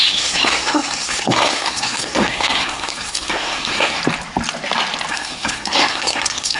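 Hands squeezing and mashing soaked tamarind pulp in a plastic bowl, working out the fibres and seeds. It comes through as scattered soft wet clicks and squelches.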